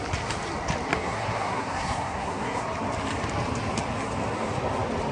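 Steady outdoor background noise with a few faint, light clicks.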